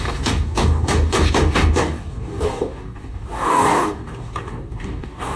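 Sharp knocks and clacks in quick succession for about two seconds, then a short, duller sound about three and a half seconds in and a weaker one near the end.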